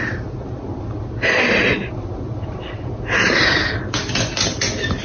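African grey parrot hissing three times, short breathy hisses about a second and a half apart, the warning sound of a wary bird. About four seconds in, a quick run of light clicks starts.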